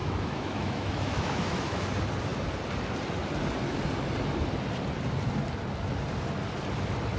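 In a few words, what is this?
waves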